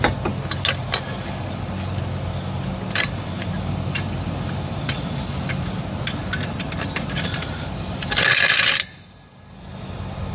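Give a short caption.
A hammer strikes the steering knuckle again and again to break the lower ball joint loose.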